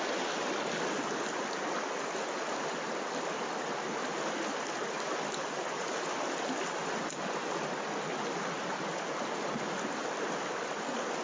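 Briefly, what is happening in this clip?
A shallow trout stream flowing, a steady rush of moving water.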